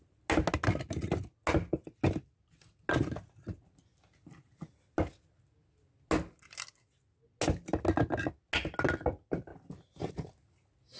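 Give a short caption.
Fiskars X17 splitting axe striking firewood rounds on a chopping block, a series of sharp cracks as the wood splits. Split pieces clatter onto the block and the pile between strikes.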